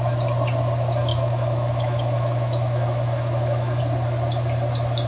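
Aquarium filter running: a steady low hum under the trickle of water, with many small scattered drips and pops.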